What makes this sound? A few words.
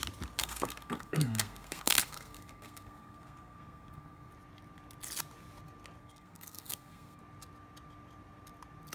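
card pack wrapper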